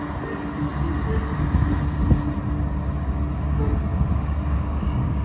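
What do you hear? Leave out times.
A CSX freight train of tank cars passing, its diesel locomotives running with a steady drone and low rumble.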